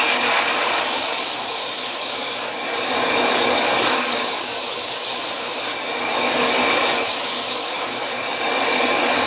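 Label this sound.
belt sander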